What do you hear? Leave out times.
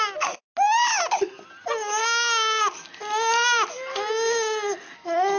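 A newborn baby crying: a string of high, wavering cries with short breaths between them.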